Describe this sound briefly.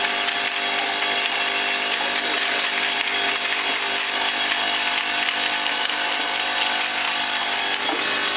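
Automatic bottle filling and capping machine running: its conveyor and drive motors make a steady mechanical noise with several held tones over it.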